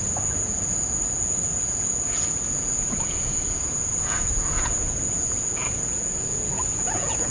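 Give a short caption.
Steady high-pitched insect chorus, with a few faint clicks and chirps scattered through it.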